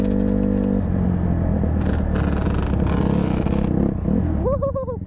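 A Yamaha Banshee quad's two-stroke twin engine held at a steady note for about a second during a wheelie, then a rougher, uneven engine sound as the quad comes down and rides off.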